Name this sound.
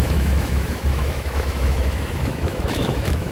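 wind noise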